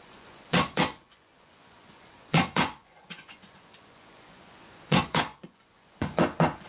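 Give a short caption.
A pin being tapped through a thin aluminium tin lid with the head of a wooden-handled tool, punching holes.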